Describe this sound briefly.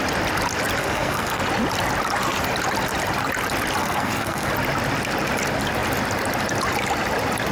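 River current flowing and lapping, a steady low rush of water, with a few brief faint clicks scattered through it.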